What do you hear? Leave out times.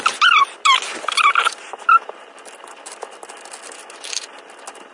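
Plastic pens and markers clicking and clattering as they are handled, sorted into piles and dropped into a ceramic bowl, in short bursts with pauses between. One sharp click.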